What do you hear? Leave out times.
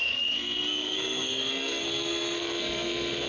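Radio-controlled MD500 scale helicopter spooling up.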